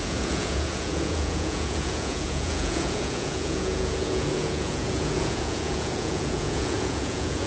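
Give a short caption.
Automatic carpet washing machine running: a steady mechanical hum and the continuous wash of its rotating disc brushes scrubbing over the bed.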